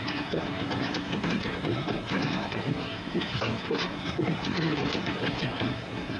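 Manual typewriter keys clicking faintly in quick, uneven runs, with one sharper keystroke about three and a half seconds in.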